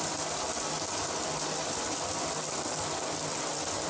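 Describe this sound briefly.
Shower faucet turned on and running.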